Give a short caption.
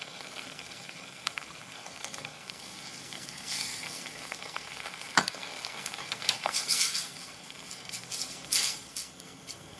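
A pot of fava bean broth bubbling steadily on a gas stove.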